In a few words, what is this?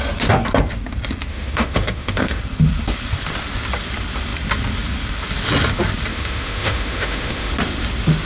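stones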